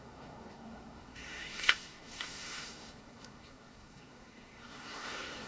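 A sheet of graph paper being unfolded and smoothed flat by hand. Soft paper rustling, with one sharp click about two seconds in and a sliding swish of a hand across the paper near the end.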